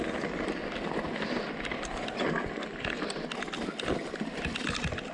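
Mountain bike riding over rough, stony track: irregular clicks and rattles over a steady rush of noise.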